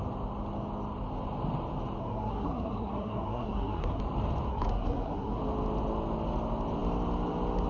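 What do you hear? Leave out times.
BMW E92 M3's V8 engine running hard on track, its pitch climbing through the rev range and dropping back with each shift.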